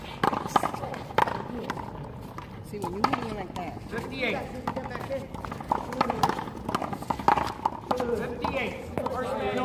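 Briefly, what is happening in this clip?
A ball being struck by paddles and smacking off a wall in a rally: irregular sharp knocks.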